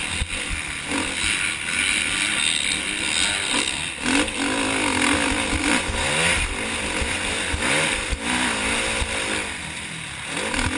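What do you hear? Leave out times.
Motocross dirt bike engine revving up and down as it is ridden through corners and down straights, heard from the rider's helmet camera.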